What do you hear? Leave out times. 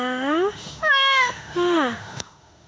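Domestic cat meowing several times.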